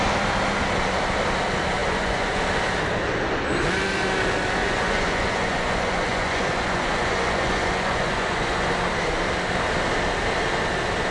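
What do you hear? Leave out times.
Steady rush of wind mixed with the drone of a Dynam Hawk Sky foam RC plane's electric motor and propeller, picked up by the onboard camera in flight. A few faint steady tones ride on top of the noise.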